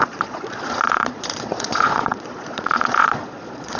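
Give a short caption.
Double-bladed kayak paddle strokes in choppy seawater.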